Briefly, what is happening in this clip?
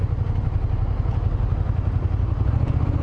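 Motorcycle engine running under way.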